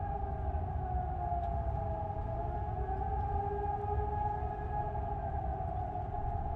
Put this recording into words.
snd part of the test, alarm signal